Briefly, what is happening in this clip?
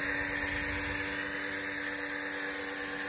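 Electric pressure washer (Kapicon KP 40) running steadily, a motor-pump hum under the hiss of the spray from its gun and shampoo foam bottle.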